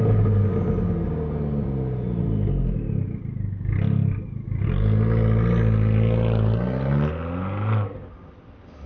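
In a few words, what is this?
car engine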